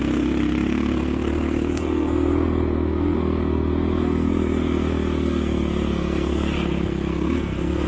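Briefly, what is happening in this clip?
Off-road motorcycle engine running loud and steady, its pitch wavering a little as the revs shift.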